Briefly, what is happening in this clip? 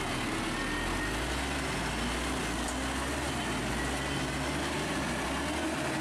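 Heavy diesel truck engine revving hard and labouring under load, its pitch wavering up and down as the truck struggles for grip in deep mud.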